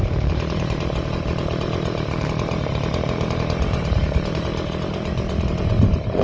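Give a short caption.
Two-stroke Stihl chainsaw idling.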